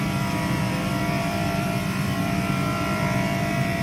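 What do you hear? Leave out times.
Steady machine hum: a low drone with several constant tones above it, unbroken and even in level throughout.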